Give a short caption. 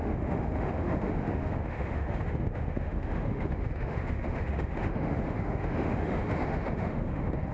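Strong wind buffeting the microphone: a loud, steady low rumble.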